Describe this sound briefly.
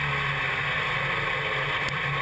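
Dirt modified race car's V8 engine running hard at racing speed, heard from inside the cockpit: loud and continuous, with the revs rising and falling again and again.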